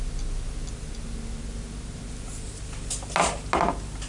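Sheathed knives with metal guards and sheath fittings clicking and knocking against each other as they are handled: one sharp click a little over three seconds in, then a quick cluster of two or three more, over a low steady hum.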